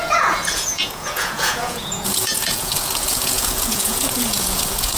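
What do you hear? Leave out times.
Meat shashlik skewers sizzling over charcoal, fat crackling on the embers.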